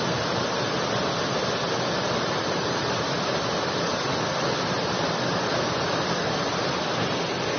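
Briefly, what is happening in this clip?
Waterfall with two streams falling over rock into a pool, a steady, unbroken rush of falling water.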